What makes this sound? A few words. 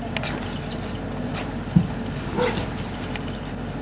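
ferret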